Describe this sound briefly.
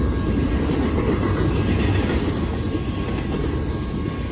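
Double-stack intermodal freight cars rolling past at speed: a loud, steady rumble of steel wheels on the rails, with a faint steady high whine above it.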